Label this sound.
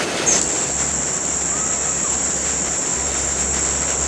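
insect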